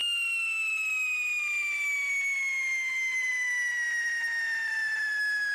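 Large ground firework fountain spraying sparks with a loud, unbroken whistle that slowly falls in pitch.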